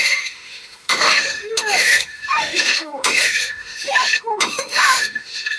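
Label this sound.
nut roasting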